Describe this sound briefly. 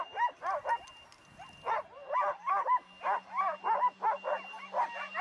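Several harnessed sled dogs barking and yipping in rapid, overlapping bursts, the eager clamour of a team waiting to run.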